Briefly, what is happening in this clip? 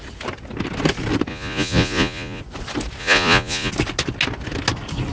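Hands pressing and rubbing a stick-on plastic mirror cover onto a car's wing mirror.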